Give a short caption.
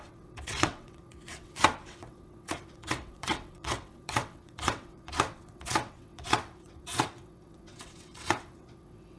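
Chef's knife slicing a red onion on a plastic cutting board.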